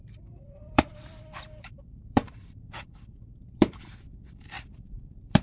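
Machete blade striking the hard shell of a mature coconut to crack it open: four sharp, loud knocks about one and a half seconds apart, with softer taps between them.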